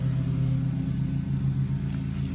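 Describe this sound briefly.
Lawn mower engine running steadily, a constant low drone.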